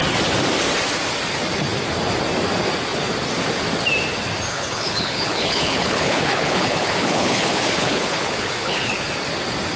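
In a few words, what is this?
ocean waves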